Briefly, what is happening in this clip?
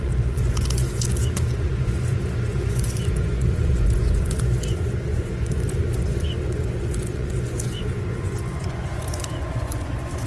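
Red-footed tortoises biting and tearing leafy greens: scattered short crunches and clicks, over a steady low rumble.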